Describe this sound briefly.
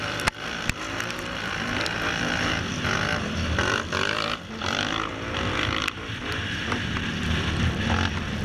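Two-cylinder Can-Am ATV engine riding hard on a dirt track, its revs repeatedly rising and falling with the throttle.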